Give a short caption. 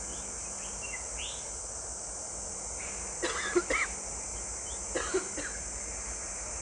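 Outdoor ambience: birds chirping in short rising trills over a steady high-pitched hiss.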